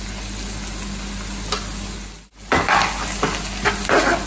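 Onions and ginger-garlic paste frying in oil in a nonstick frying pan: a quiet sizzle. After a brief dropout about halfway through, a steel spoon stirs and scrapes against the pan in several sharp strokes over the sizzling.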